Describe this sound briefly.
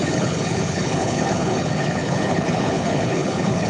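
Steady running noise of a model railway and miniature airport layout, an even mechanical noise with a few faint thin whining tones in it.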